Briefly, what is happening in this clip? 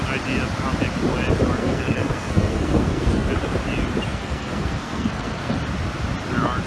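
Heavy ocean surf breaking and washing up the beach, a continuous rushing roar, with wind buffeting the microphone.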